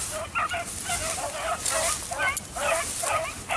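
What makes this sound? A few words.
beagle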